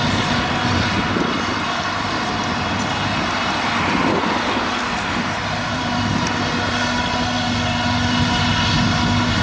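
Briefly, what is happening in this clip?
Claas Jaguar 850 self-propelled forage harvester running under load while chopping grass and blowing it into a trailer.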